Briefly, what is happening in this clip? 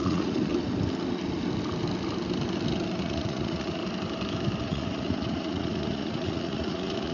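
Homemade dual-stator, dual-rotor axial-flux BLDC motor running on its controller with both stators wired in parallel.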